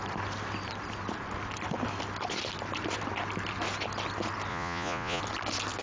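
A horse licking and mouthing a plastic fruit-compote squeeze pouch held to its muzzle, giving irregular smacking clicks and crinkles.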